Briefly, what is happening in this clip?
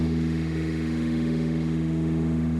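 Turboprop airliner's engines and propellers droning loudly in the cabin during the climb after takeoff: a steady hum of several fixed low tones with a slow waver in loudness.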